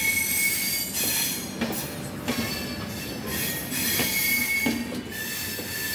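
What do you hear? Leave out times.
Passenger train's LHB coaches rolling past on arrival, wheels clicking over rail joints under a steady rumble.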